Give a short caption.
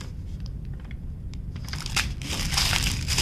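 Small clear plastic bags of diamond painting drills crinkling as they are handled and sorted.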